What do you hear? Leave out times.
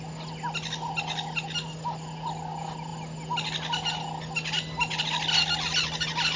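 High-pitched chirping and squealing calls in two bouts.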